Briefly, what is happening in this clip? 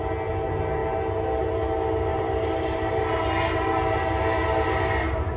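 Norfolk Southern AC44C6M diesel locomotive's air horn sounding three blasts.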